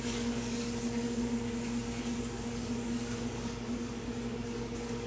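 A steady low hum over faint room noise.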